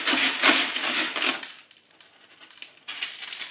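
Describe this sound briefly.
A cat pawing and digging in Cat Step silica gel crystal litter, the granules rustling and crunching.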